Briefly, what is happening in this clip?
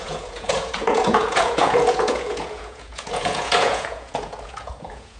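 Vizsla puppy scrambling and playing on a hardwood floor: rapid clicks of claws and knocks and clatters of a plastic bottle being knocked about.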